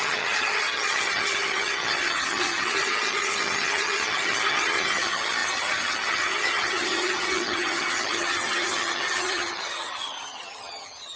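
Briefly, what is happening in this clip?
Electric orbital sander sanding a painted wooden door.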